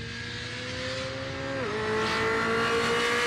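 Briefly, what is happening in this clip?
Supercharged V8 of a Cadillac CTS-V at full throttle: the revs climb, drop at each upshift and climb again through the gears.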